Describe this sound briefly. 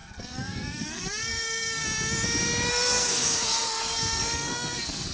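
HoBao Hyper 7 TQ2 buggy's .21 three-port two-stroke nitro engine at full throttle: a high-pitched buzz whose pitch climbs and falls again and again as the throttle is opened and closed.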